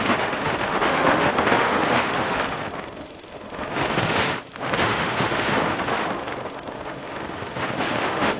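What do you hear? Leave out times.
Strong, gusty wind blowing across the microphone. It rises and falls in gusts.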